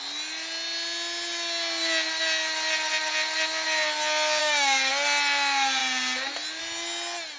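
Dremel oscillating multi-tool with a Rockwell universal fit blade running at speed and plunge-cutting into a wooden board: a steady buzzing whine that starts suddenly, rises a little in pitch at first, and sags in pitch twice in the second half before winding down and stopping.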